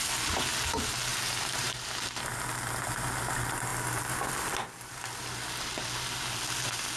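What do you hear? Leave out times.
Sliced luffa (Chinese okra) and egg sizzling as they are stir-fried in a pan, with a spatula scraping and clacking against the pan.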